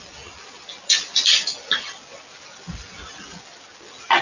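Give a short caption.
Rub-on furniture transfer being rubbed down onto a wooden board with a small tool: scattered scratching and rubbing noises with a few sharp clicks.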